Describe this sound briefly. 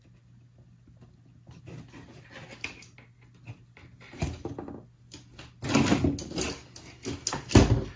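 Scattered clicks, taps and rustles of wire and small hand tools being handled against the plastic housing of a bug zapper.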